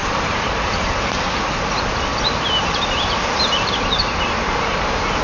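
A small bird chirping a burst of short, high notes around the middle, over a steady low rumbling background noise; a single sharp click about a third of the way in.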